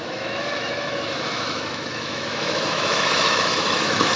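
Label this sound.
propeller aircraft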